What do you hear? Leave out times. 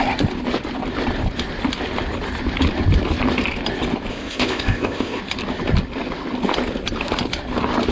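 Mountain bike climbing a steep, technical rock section: tyres, chain and frame knocking and rattling over stones, with many sharp clicks and knocks throughout.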